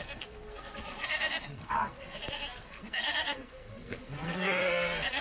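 Sheep bleating: about five calls from the flock, four short ones and a longer, louder one lasting about a second near the end.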